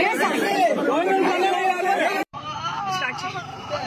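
Crowd of voices talking and shouting over one another. About two and a half seconds in it cuts off suddenly to a quieter, duller recording of voices over a low steady hum.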